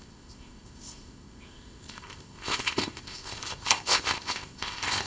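Round pastry cutter pressed and worked by hand into a sheet of ready-rolled puff pastry on its paper backing, cutting out lids. From about three seconds in come a run of short rustles and crinkles, with a louder crinkle near the end.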